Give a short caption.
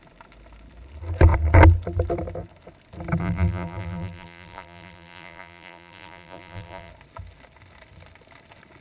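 Underwater sound picked up through a camera housing on a speargun: a faint bed of clicks and crackle with a steady faint hum. It is broken by dull thumps and knocks.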